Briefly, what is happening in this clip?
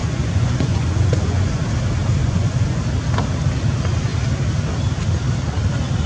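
Steady outdoor background noise with a low rumble under an even hiss, and a few faint short high chirps.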